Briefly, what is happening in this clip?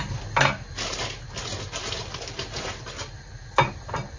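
Kitchenware being handled: a series of sharp clinks and knocks as a ceramic plate, bread and a mug are set on a wooden tray.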